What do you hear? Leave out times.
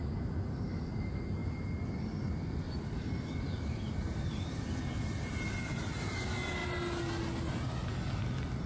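Electric motor and propeller of a radio-controlled Flightline La-7 model warbird in flight.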